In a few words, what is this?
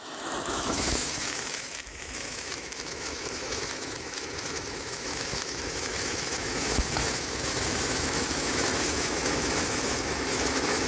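fountain firework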